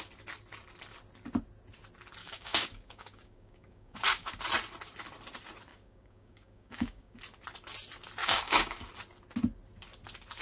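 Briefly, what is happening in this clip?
Shiny foil wrappers of Panini Certified football card packs being torn open and crinkled in the hands.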